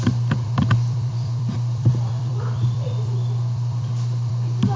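Steady low hum with a few short clicks scattered through it, several in the first second and one near the end.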